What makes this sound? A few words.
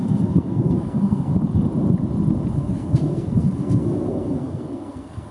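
wind noise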